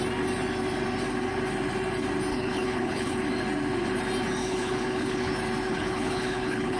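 Metal lathe running steadily with a constant whine from its drive, while a single-point threading tool cuts a 1 inch 24 tpi thread on a bicycle fork's steerer tube.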